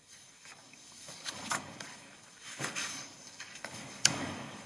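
Soldiers drilling in formation: several sharp, irregularly spaced impacts, stamping boots and slapped rifles, each trailing off with an echo.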